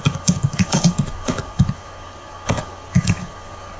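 Typing on a computer keyboard: a quick run of keystrokes for about two seconds, then a pause broken by a few single clicks.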